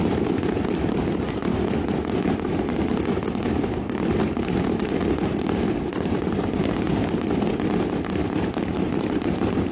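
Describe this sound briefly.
Aerial fireworks bursting in a dense, continuous barrage: many overlapping booms and crackles merge into a steady rumble with no pause.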